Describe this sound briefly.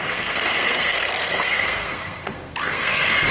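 Electric hand mixer running steadily with a high motor whine, its beaters whipping a creamed butter mixture in a glass bowl.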